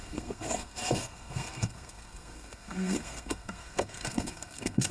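Scattered knocks and clatter of gear being handled in the hull of a small boat, with the sharpest knocks about four seconds in and in a quick cluster near the end.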